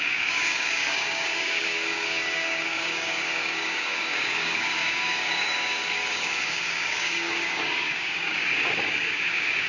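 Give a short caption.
Large circular saw blade of a sliding-table log sawmill running steadily and ripping through a log fed on a hand-pushed carriage. It makes a continuous high-pitched sawing noise.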